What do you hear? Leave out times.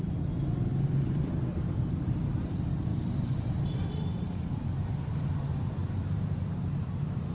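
Busy city-street traffic: motorcycles and cars running past, with passers-by talking.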